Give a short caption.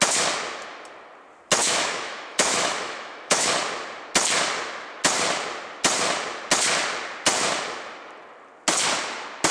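AR-15 rifle fire.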